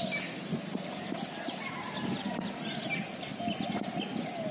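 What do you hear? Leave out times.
Birds chirping and calling, over a short steady-pitched call repeated again and again, with scattered sharp clicks that fit footsteps on a brick path.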